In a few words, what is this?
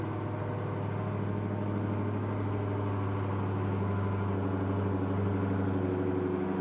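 car engine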